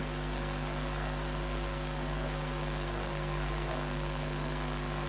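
Steady electrical mains hum, a low buzz with several fixed higher tones over a constant hiss, unchanging throughout.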